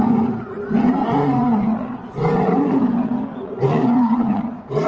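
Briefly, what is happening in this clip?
Lions snarling and roaring at each other in a fight.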